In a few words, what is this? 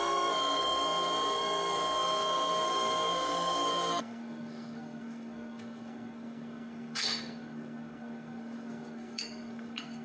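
rotary grinder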